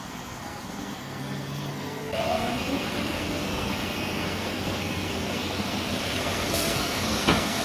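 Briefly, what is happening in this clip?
1325 multi-spindle CNC router cutting a cabinet board: a steady mechanical drone with a few held tones.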